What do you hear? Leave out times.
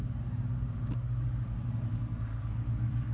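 Piston-engined propeller aircraft droning overhead.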